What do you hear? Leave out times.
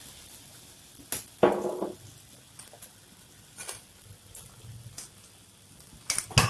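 Wheat-flour (atta) pua batter deep-frying in hot oil.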